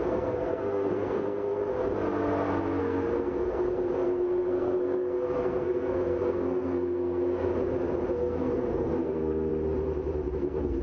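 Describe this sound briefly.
Honda CB1000 motorcycle's inline-four engine running steadily while being ridden, its pitch shifting up and down a few times as the revs change.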